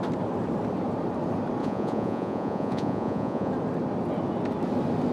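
Steady roar of cabin noise inside an Airbus A380 in flight: engine and airflow noise heard from a window seat, with a few faint ticks.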